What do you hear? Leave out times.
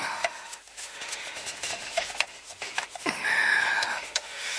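Brush scrubbing the oily sheet-metal base pan of an air-conditioner condensing unit around the compressor and copper lines.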